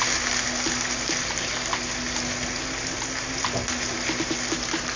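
Sliced onions sizzling in hot oil in a nonstick pan, with small crackles and the occasional tap of a silicone spatula as they are stirred. A faint steady hum sits underneath.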